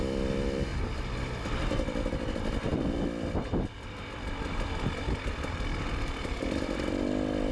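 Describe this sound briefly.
Dirt bike engine revving up and backing off again and again while being ridden, its pitch rising and falling with the throttle through the gears, with brief drops in sound as the throttle is closed.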